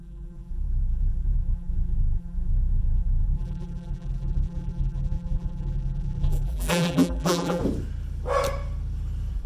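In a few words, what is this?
subwoofer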